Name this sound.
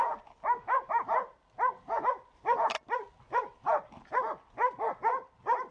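dog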